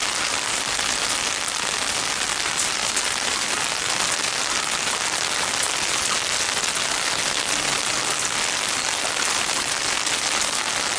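Heavy typhoon rain falling steadily, a continuous even hiss of many drops.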